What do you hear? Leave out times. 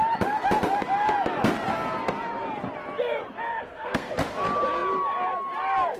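Aerial fireworks going off overhead.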